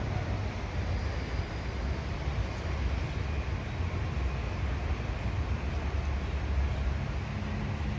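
Steady low rumble with a hiss over it and no distinct events: wind on the phone's microphone over distant rail and traffic noise beside the railway tracks.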